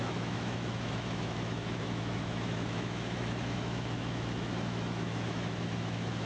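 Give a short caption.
Cessna 152's four-cylinder Lycoming engine and propeller running steadily, heard from inside the cockpit as a constant low drone over a hiss of air noise, on final approach to land.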